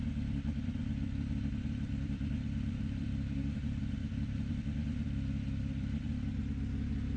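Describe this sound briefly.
Suzuki Bandit inline-four motorcycle engine idling steadily through a short stubby exhaust, loud and even with no revving.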